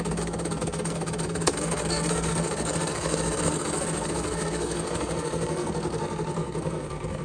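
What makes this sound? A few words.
espresso machine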